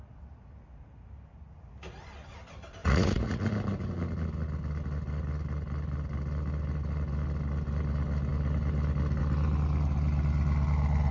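Supercharged 6.2-litre V8 of a Hennessey Exorcist Camaro ZL1 heard at the exhaust tips, starting with a sudden loud flare about three seconds in, then settling into a steady, deep idle.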